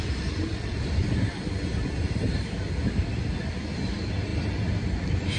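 Low, steady rumble of a distant Norfolk Southern freight train's diesel locomotives working up the grade, with a short high-pitched sound near the end.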